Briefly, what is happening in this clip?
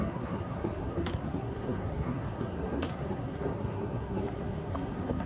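Steady outdoor background rumble, with a few faint clicks.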